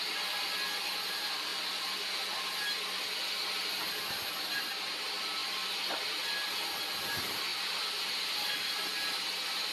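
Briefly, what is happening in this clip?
Vertical band saw running and resawing dry timber: a loud, steady, high hiss of the blade through the wood over a steady motor hum. A few dull knocks come from wood pieces being handled on the saw table.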